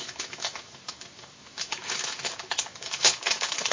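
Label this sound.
plastic bag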